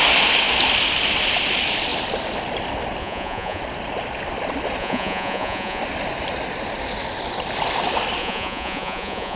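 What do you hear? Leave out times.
Rhine river waves breaking and washing onto a gravel bank, a steady splashing wash.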